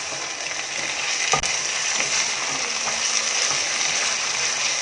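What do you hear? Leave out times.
Minced meat (keema) sizzling in a frying pan, a steady hiss with scattered clicks and scrapes of a spatula against the pan.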